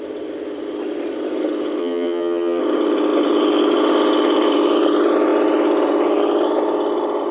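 Garden-scale model railcar of Rio Grande Southern Motor No. 1 running past on the track, a steady mechanical running sound that grows louder as it comes near, is loudest as it passes, and drops off suddenly near the end.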